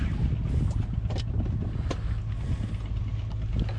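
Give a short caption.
Boat engine running at idle, a steady low hum, with a few sharp clicks and knocks over it.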